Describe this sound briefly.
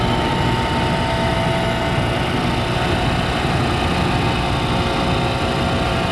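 Electric motor of a homemade lapidary polishing machine running steadily, spinning its 3-inch wet sanding drum.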